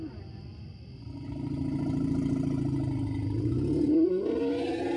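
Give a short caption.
Monster roar built from animal recordings.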